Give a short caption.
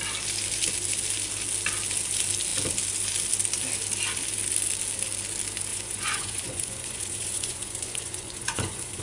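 Potato and chicken cutlets shallow-frying in a little oil in a nonstick pan: a steady sizzle with crackles.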